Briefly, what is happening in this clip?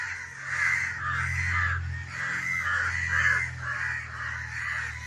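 Several crows cawing without pause, their harsh calls overlapping into a dense racket: the alarm cawing crows raise when one of them is caught, here by a kitten.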